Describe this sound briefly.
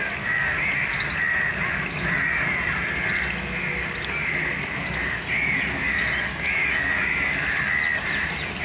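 Pakoras sizzling as they deep-fry in oil in an iron karahi, with crows cawing over it in a dense, continuous chatter.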